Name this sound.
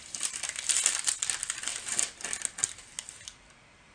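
plastic bag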